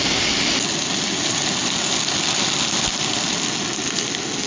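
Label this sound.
frying pan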